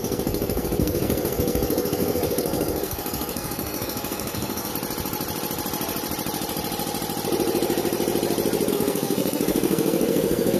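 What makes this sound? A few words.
air compressor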